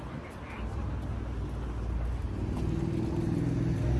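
Road traffic on the bridge: a low rumble, with a motor vehicle's engine hum building and growing louder over the last second or so.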